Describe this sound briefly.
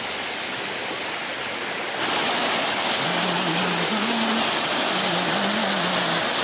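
Stream water rushing over rock slabs and a small waterfall, a steady hiss of flowing water.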